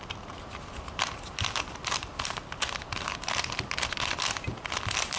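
A plastic geocube, a shape-mod twisty puzzle, being turned by hand: irregular plastic clicks and clacks as its layers are twisted.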